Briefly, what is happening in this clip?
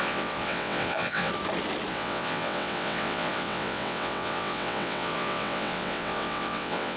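Steady rain on a parked car, heard from inside the cabin.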